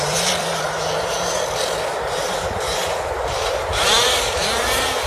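Two-stroke petrol engine of a Kraken SX5 1/5-scale RC buggy with a VRC rear-mount pipe, running at a distance: a steady note at first, then from about four seconds in revving up and down in quick sweeps and growing slightly louder.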